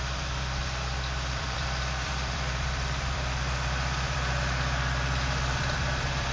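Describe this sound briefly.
Ford 6640 tractor's four-cylinder diesel engine running steadily under load as it pulls and drives a rotary hay tedder across the field.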